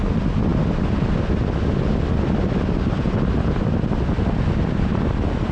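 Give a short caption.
Wind buffeting the microphone: a steady low rumble.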